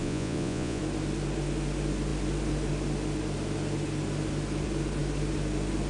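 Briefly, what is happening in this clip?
A steady low drone with hiss, in the sound of a worn old film recording, cutting in and out abruptly.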